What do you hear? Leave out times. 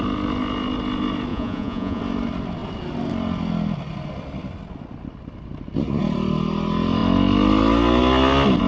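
Yamaha WR250R's single-cylinder engine while riding: steady running.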